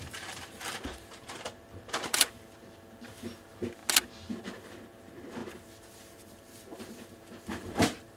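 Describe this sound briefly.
Handling noise from gloved hands turning a Sony E 18-135mm zoom lens and mirrorless camera body: irregular light clicks and knocks of plastic and metal, with several sharper, louder clicks among them.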